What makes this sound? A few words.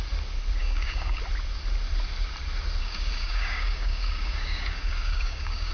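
water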